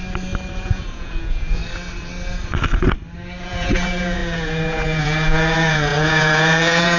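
Small two-stroke strimmer engine of a go-kart running, a few loud knocks about two and a half seconds in from the camera being handled, then the engine growing steadily louder, its pitch dipping briefly and rising again around five and a half seconds in.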